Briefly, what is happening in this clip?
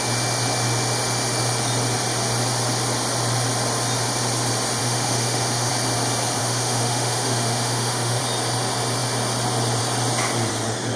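Surgical smoke evacuator running steadily with a low hum and a strong suction hiss while the CO2 laser ablates the skin growth.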